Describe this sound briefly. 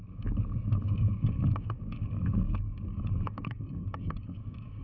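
Yamaha TW200's single-cylinder four-stroke engine running steadily as the bike rides a loose, rocky dirt trail, with frequent rattles and knocks from the bike jolting over the rocks.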